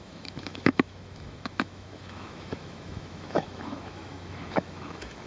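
A horse munching a carrot close to the microphone: irregular sharp crunches, the loudest at the start and two close together about half a second in, then fewer and further apart.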